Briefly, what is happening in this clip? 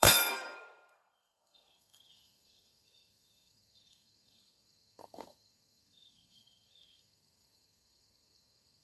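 Ruger Mk IV 22/45 Tactical .22 LR pistol firing.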